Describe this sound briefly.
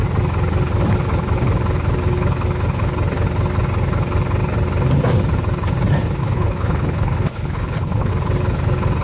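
Pick-up truck engine idling steadily, with a few sharp thuds as oil palm fruit bunches are thrown into its cargo bed.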